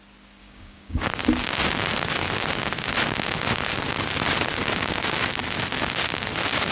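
Needle set down on a spinning 7-inch vinyl single about half a second in, then crackle and scattered pops of surface noise from the run-in groove.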